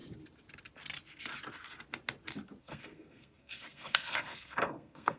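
A hand rubbing and turning a paper page of a picture book: faint rustling and sliding of paper, louder about three and a half seconds in as the page is lifted and turned, with a few light clicks.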